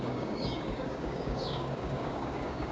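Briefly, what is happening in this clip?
Birdsong.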